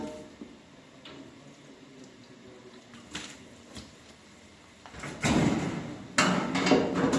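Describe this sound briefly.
Metal trays and dishes clattering and scraping as they are washed and handled at a kitchen sink.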